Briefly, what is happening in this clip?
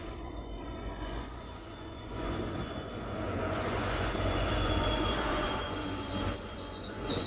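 WDP4B diesel-electric locomotive running through at speed with a passenger train.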